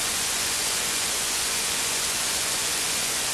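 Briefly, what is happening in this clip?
Loud, steady static hiss like white noise, spread evenly from low to high pitch without any tone or rhythm.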